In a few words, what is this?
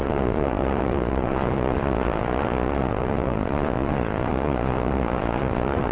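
car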